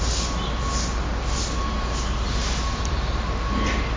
Sound effects > Human sounds and actions
Trash collector’s bell
The waste/refuse service in Oaxaca, Mexico, announces its morning collection round with a loud, clanging bell. Recorded in Oaxaca, Mexico, on a hand-held Zoom H2 in July 2023.